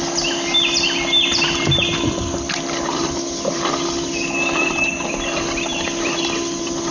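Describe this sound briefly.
Summer outdoor ambience.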